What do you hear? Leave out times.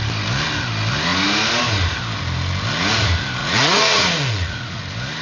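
MV Agusta Turismo Veloce 800's three-cylinder engine idling steadily through its triple-outlet exhaust, just after being started.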